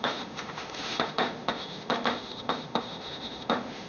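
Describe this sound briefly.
Chalk writing on a chalkboard: a string of sharp, irregular taps and short scrapes as a formula is written.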